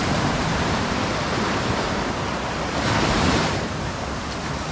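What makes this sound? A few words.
ocean waves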